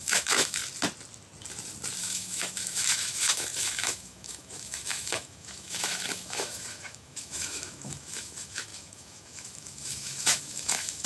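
Bubble wrap and packing tape crinkling and rustling in short, irregular bursts as a wrapped stone is cut open with scissors and unwrapped.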